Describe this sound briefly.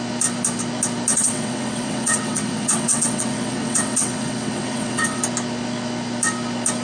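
Vintage Photo-Me black-and-white photobooth mechanism running: a steady motor hum with sharp, irregular clicks, some single and some in quick clusters.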